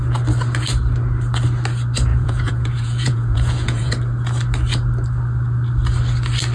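Photocards being laid down and slid into place on a tabletop: scattered light clicks and taps, the sharpest about half a second in and near the end, over a steady low hum.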